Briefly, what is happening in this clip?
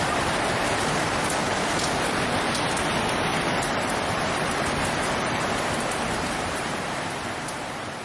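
A steady, even hiss like falling rain.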